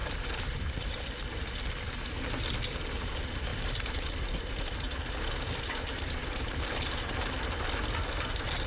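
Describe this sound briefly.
Mountain bike ridden fast downhill on a dry dirt trail: steady wind rush on the microphone, with tyres crunching over dirt and small rattles and clicks from the bike over bumps.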